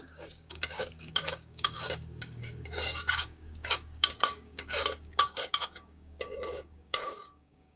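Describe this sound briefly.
A metal spoon clinking and scraping against cooking pots as thick curry is scooped out of an aluminium pressure cooker into a nonstick pan and stirred. A few separate knocks come first.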